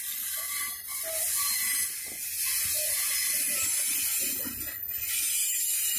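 Freight train's hopper cars rolling past, their steel wheels running on the rails with a continuous high metallic hiss and brief squealing tones.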